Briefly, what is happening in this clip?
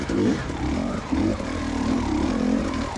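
Enduro dirt bike engines revving up and down, the throttle opened and closed again and again, at times more than one engine at a different pitch.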